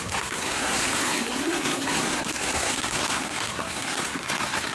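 Potting mix pouring from a bag into a fabric grow bag: a steady patter of falling soil, like rain on a surface.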